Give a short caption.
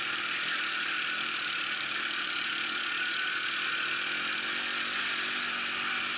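Quad bike engine running steadily as the bike is ridden along a dirt track, at an even speed with no change in pitch.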